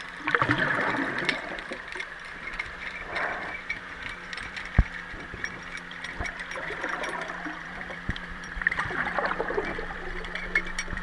Ricardo St, Niagara-on-the-Lake, ON, Canada - Hydrophone in Lower Niagara River
This recording was made with a hydrophone and H2n recorder on the Lower Niagara River, from a canoe not far from the shore off Navy Hall. The river is over a half-kilometer wide at that point and the depth of the river in the recording area probably about twelve meters, the hydrophone being lowered at varying depths. Powered leisure and recreational fishing boats are heard, their swells and the tinkling of a steel canoe anchor dragging over the rock bottom that did not work well in the river’s strong current. The Niagara River’s health has much improved in recent decades over it’s heavily degraded condition and its many fish species are safe to eat to varying degrees.